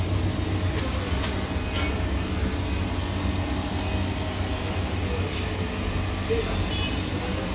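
A steady low mechanical hum, like a running machine such as a fan, with a few faint clicks over it.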